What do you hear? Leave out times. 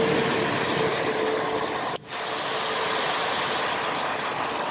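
Water pouring down a sloped concrete spillway into a churning channel: a steady, loud rush.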